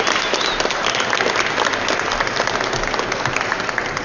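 A small crowd applauding, many hands clapping in a dense, irregular patter.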